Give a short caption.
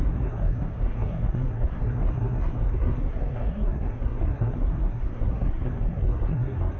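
Steady low background rumble with a faint hiss, broken by a few faint ticks.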